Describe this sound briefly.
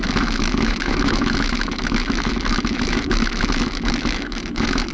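Steady rushing noise with constant small rattles and clicks from a camera carried over a bumpy dirt path, and a steady low hum underneath.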